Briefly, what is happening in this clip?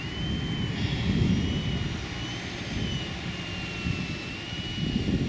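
Radio-controlled Aeroworks Su-31 aerobatic model plane flying, its motor and propeller heard as a thin whine that rises and falls in pitch as it manoeuvres, over a steady low rumble.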